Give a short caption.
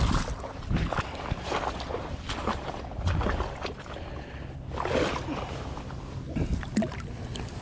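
Water lapping and sloshing against shore rocks, with scattered knocks and the handling of a spinning rod and reel being cranked.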